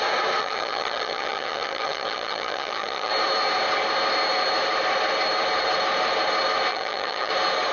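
Model Class 29 diesel locomotive's DCC sound decoder playing the engine sound through the model's speaker: a steady diesel running note with a thin high whine over it, which sinks slightly near the end as the model rolls slowly to a stop.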